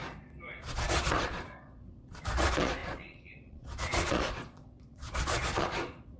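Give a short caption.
Knife cutting through crisp vegetables on a cutting board, in slow, even strokes.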